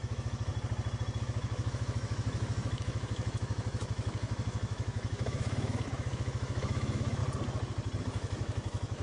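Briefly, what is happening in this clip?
ATV engine running steadily at low revs, close to the microphone, with no big revs or pauses.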